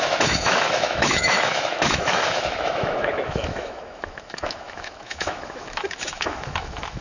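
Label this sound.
shotgun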